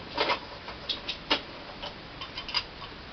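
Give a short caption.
Irregular light clicks and taps from small hard objects being handled.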